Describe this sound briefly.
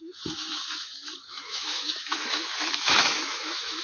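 Dry straw and bamboo leaves rustling and crackling as straw-wrapped bamboo plant bundles are handled and leaves brush past.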